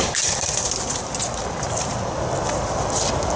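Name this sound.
bow and arrow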